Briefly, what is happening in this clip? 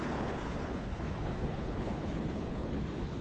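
Ocean surf breaking and washing up a sandy beach, swelling and easing as waves come in, with wind buffeting the microphone as a low rumble.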